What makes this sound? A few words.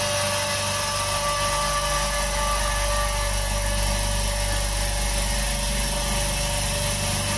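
air compressor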